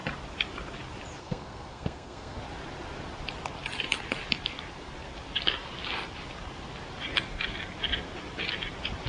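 Scattered crunches, clicks and rustles of forest soil and leaf litter being disturbed, bunching into short flurries around the middle and again near the end.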